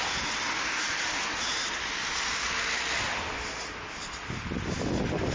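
Road traffic passing on a nearby road, a hiss of tyres and engines that swells and fades. About four and a half seconds in, a louder low rumble of wind on the microphone comes in.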